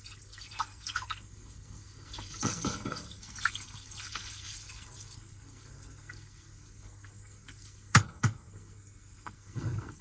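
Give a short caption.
Water running and splashing in a plastic basin at a small camper-van sink, with a few sharp knocks and clatters of things being handled.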